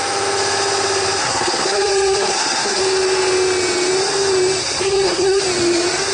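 Cordless drill running steadily as it bores a hole through the roof deck for a pipe. The motor's pitch wavers and dips in the second half as the bit bites under load.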